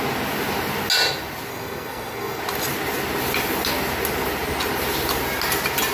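Steel spoon scraping and tapping inside a stainless-steel mixer-grinder jar, knocking ground paste into a steel bowl, with sharp metal clinks, the loudest about a second in and another near the end. A steady hum runs underneath.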